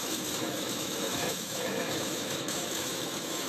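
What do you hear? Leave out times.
Lathe drilling a steel bearing cap with a large twist drill: a steady, harsh, hiss-like cutting noise over the running machine.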